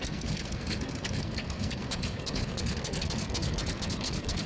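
Single-cylinder Nishifuji agricultural kerosene engine from around 1935, running steadily with a fast, even ticking over its exhaust beat.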